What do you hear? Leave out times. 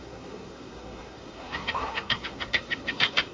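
Light, sharp clicking in quick bursts from a dog walking on a concrete floor.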